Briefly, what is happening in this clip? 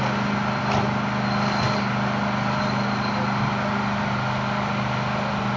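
Steady low hum of an engine running at idle.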